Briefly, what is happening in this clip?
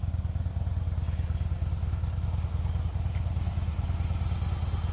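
2008 Harley-Davidson Road King Classic's Twin Cam 96 V-twin idling steadily, a deep, even low-pitched engine pulse with no revving.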